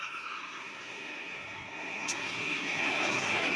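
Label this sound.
motor scooter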